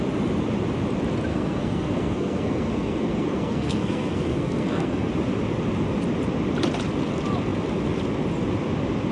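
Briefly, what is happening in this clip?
Steady rush of river water running through rocky shoals, mixed with wind noise on the microphone.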